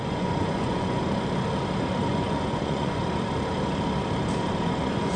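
IceCo VL90 ProD portable compressor fridge running, heard a few inches from its side vent: a steady hum with a thin, steady tone above it.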